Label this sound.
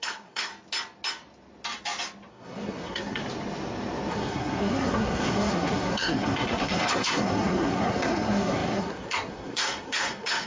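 hammer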